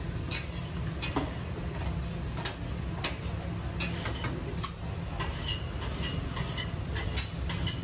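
Metal tongs clinking and scraping against a steel strainer bowl and pans in irregular sharp clicks, over a steady low rumble and the hiss of frying.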